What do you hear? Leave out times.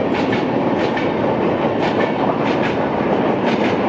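Electric-hauled passenger train of air-conditioned coaches passing close across a girder bridge. Its wheels clatter steadily over the rail joints in a rapid run of clicks.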